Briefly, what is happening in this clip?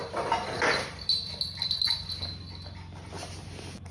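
A Shih Tzu puppy playing with a plastic bottle and toys on a hard floor: irregular crinkling, clattering and scrabbling in uneven bursts, with short quieter gaps between them.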